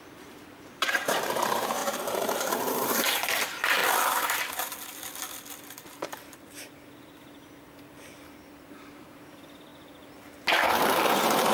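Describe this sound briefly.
Skateboard wheels rolling over paving, with the sharp knocks of the board popping and landing, in several separate takes that cut in and out abruptly.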